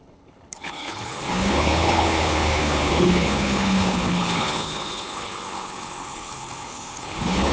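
A click, then a 775 DC motor on a 24-volt battery spins a steel-plate grass-trimmer blade up to speed with a rising whine and a high hiss. The pitch sags slowly as it runs, drops sharply near the end, then climbs back and runs louder.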